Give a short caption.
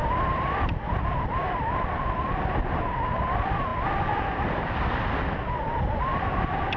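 Stealth Bomber electric bike's rear hub motor whining, its pitch wavering up and down with speed, over loud wind rush on the microphone.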